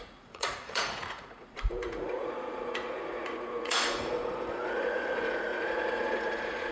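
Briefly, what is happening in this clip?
A few light knocks and clinks.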